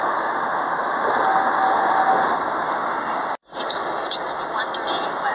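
Steady road and engine noise inside a moving car's cabin, with a steady tone lasting about a second from a second in. The sound cuts out briefly just after three seconds in.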